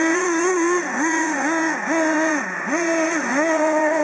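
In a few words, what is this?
nitro RC engine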